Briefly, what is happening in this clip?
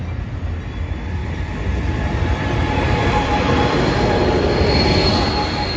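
Pacific Surfliner passenger train pulling out along the platform: a steady rumble of bilevel cars rolling on the rails.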